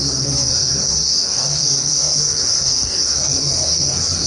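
Steady high-pitched chorus of insects, crickets by its sound, running on without a break over a low rumble.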